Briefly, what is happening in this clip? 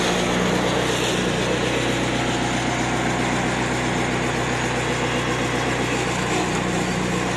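Small petrol engine running steadily at constant speed, belt-driving a feed chopper (chaff cutter).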